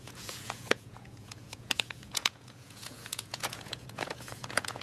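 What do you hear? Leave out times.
Plastic bags of Purina Cat Chow dry cat food crinkling and rustling as fingers press, pat and handle them on a store shelf.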